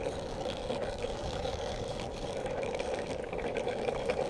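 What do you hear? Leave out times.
Boosted electric skateboard rolling fast over rough ground: a steady rumbling roll of the wheels.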